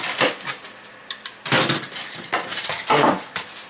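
Foil-faced foam insulation board being snapped along a scored line and its foil facing cut through with a utility knife: several short, noisy scrapes.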